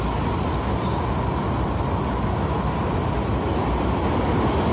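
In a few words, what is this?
freight train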